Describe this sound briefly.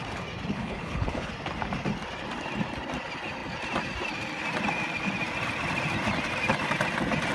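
Battery-powered ride-on toy ATV's electric motor whining steadily as it drives, its plastic wheels rolling and crunching over dry dirt. The whine fades as it drives away and grows louder again as it comes back.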